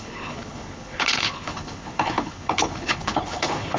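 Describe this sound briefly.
Screws being taken out of the back panel of a multimedia bass speaker cabinet: scattered light metallic clicks and clinks of screwdriver and screws.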